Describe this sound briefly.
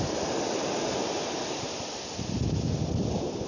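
Ocean surf breaking and washing up a sand beach in a steady rush, with wind buffeting the microphone.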